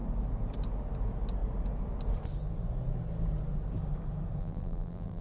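Car on the move: a steady low rumble of engine and road noise, with a few light clicks and rattles in the first half.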